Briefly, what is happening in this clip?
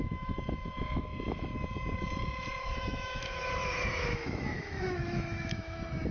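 Puchacz two-seat glider whistling in flight during a low pass. The steady high whistle grows louder as it approaches.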